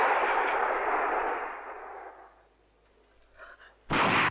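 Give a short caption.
Four gunshots.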